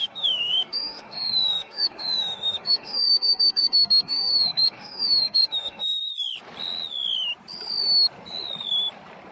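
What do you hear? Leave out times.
Golden-bellied gerygone singing.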